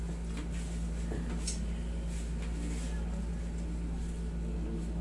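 Steady low room hum, with faint rustles of clothing and body movement and a few soft breaths.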